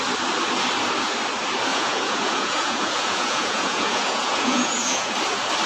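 Steady, even background hiss with no distinct clicks or knocks.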